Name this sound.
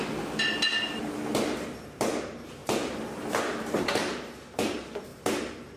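knocking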